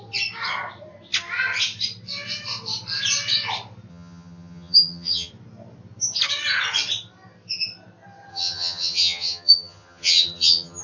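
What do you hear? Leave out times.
Asian glossy starling (cucak keling) singing.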